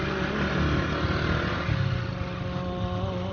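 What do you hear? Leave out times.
A vehicle engine running steadily while driving, with road and wind noise.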